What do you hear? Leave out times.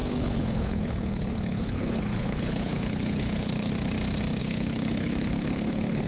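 Briggs & Stratton LO206 single-cylinder four-stroke kart engine at race pace, heard onboard and loud.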